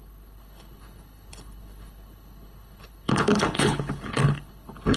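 Makeup bottles, glass foundation bottles among them, clinking and clattering against each other in a plastic storage box as a hand rummages through them. The clatter comes in a burst about three seconds in and again briefly near the end.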